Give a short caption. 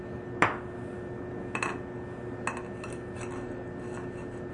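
Scattered light metallic clinks and knocks as a copper pipe is handled and set against a concrete floor, over a faint steady hum.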